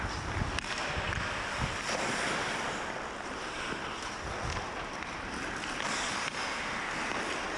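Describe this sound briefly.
Ice hockey skate blades scraping and carving on the ice close to a helmet-mounted camera.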